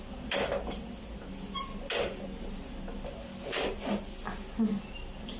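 Laundry being handled and hung on a metal clothes drying rack: three short, sharp sounds about a second and a half apart, with a couple of fainter ones and soft rustling between.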